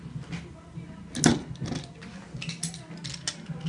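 Scattered handling clicks and knocks from a wooden block being pressed onto a wakeboard and a metal screw clamp being picked up, with one sharper knock about one and a half seconds in.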